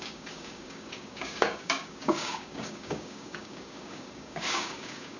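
Metal bench scraper knocking and scraping on a floured board while gathering gnocchi dough: a few sharp clacks about one and a half seconds in, then a short scrape about four and a half seconds in.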